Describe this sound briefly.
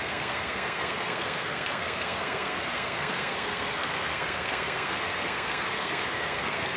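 Heavy rain pouring steadily on a paved street, a dense even hiss with no break.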